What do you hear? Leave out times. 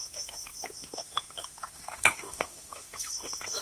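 Fingers mixing rice and dal on a steel plate: wet squelching and many small sharp clicks of fingers against the metal, with chewing.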